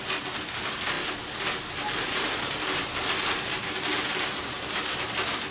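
Folded paper slips tumbling inside a wire-mesh raffle drum as it is turned by hand: a steady rustling patter of many small ticks.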